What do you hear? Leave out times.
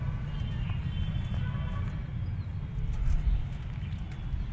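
Outdoor ambience: a steady low rumble with faint, higher-pitched sounds in the distance and a few light clicks.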